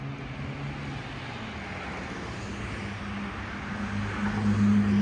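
Road traffic on a city street: a car's engine hum and tyre noise grow louder as it approaches and passes close by, loudest near the end.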